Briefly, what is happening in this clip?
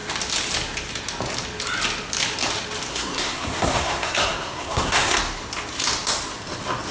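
Kitchen knife slicing and scraping through packing tape on a cardboard box, with tapping, scratching and cardboard rustling as the flap is worked open.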